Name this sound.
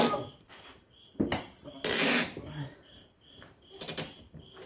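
shift knob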